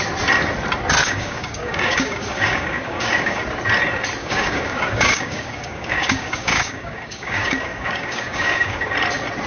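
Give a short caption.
Antique stationary gas engines running, a steady mechanical din broken by frequent sharp clicks and knocks from their valve gear and linkages.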